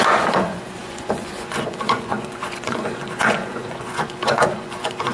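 Large Phillips screwdriver turning out a screw that holds the carburetor to the engine, with scattered small metal clicks and scrapes. The sharpest clicks come about a quarter second in and about three and a half seconds in.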